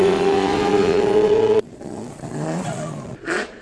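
Motorcycle engine held at high revs on a dynamometer: a loud steady note rising slightly in pitch, cut off abruptly after about two seconds. Then a quieter car engine note wavers up and down, with two short loud blips near the end.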